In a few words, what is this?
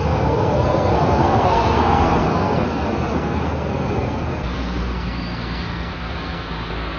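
ambient noise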